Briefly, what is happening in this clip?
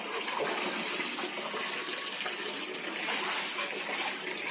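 Water running from a tap into a steel bucket or tub, a steady splashing fill, with a few short knocks and clanks of the bucket along the way.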